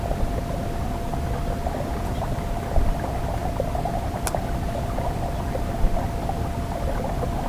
neoscenes: changing the course of nature
New Cuyama, CA, USA